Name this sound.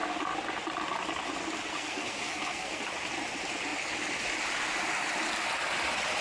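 flowing water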